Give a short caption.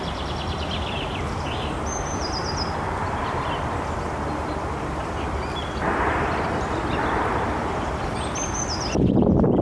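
Common starlings calling: short high chattering rattles and whistles, repeated several times over steady background noise.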